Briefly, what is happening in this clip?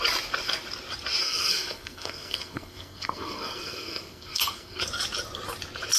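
Close-up chewing and crunching of a crisp raw cucumber slice.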